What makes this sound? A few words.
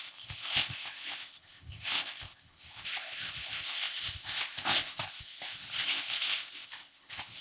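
plastic wrapping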